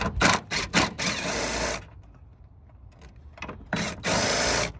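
Cordless DeWalt power tool running a torque engine mount bolt off, the bolt already broken loose. A few short bursts lead into a steady run of about a second, then a pause, then a second steady run of just under a second.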